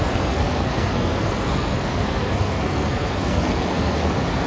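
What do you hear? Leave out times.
The Dora Baltea river in flood.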